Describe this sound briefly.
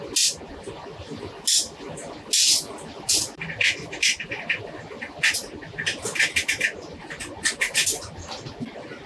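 Metal tweezers and a precision screwdriver clicking and tapping against the small plastic and metal parts of a Canon 400D camera body as it is reassembled: many sharp, irregular clicks, some in quick clusters.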